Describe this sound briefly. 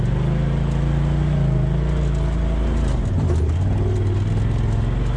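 Polaris RZR side-by-side engine running at low trail speed, its pitch rising and falling with the throttle.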